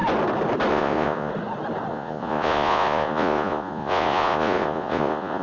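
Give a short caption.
Loud, dense din of a mounted battle: many horses galloping, with gunfire and yelling riders.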